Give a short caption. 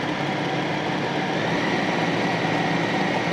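AEG food processor motor running on low speed, blending roasted cauliflower and garlic with cream into a mash.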